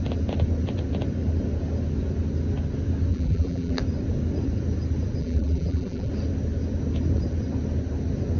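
Steady low rumble, with one faint click about four seconds in.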